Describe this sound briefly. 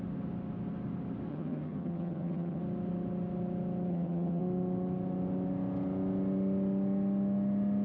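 Nissan 370Z's 3.7-litre V6 through a Tomei titanium cat-back exhaust droning at a steady pitch at motorway speed, heard from inside the cabin.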